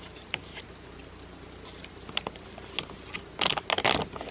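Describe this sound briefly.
Crinkling and rustling of a foil-lined freeze-dried meal pouch being torn open and handled, in scattered bursts.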